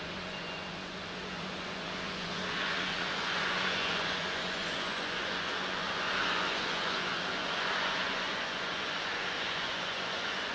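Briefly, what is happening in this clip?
Japan Airlines Boeing 777-200ER jet engines running loud during the landing rollout on a wet runway.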